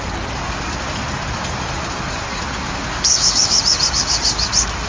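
A high-pitched rapid trill of about five pulses a second starts about three seconds in and lasts under two seconds. It sits over a steady low background rumble.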